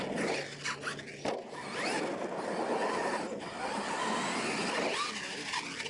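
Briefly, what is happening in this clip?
R/C monster truck motors whining, the pitch sweeping up and down again and again as the throttle is worked, mixed with tyres scrabbling on loose dirt. A few sharp knocks come from the trucks hitting the ramp and ground.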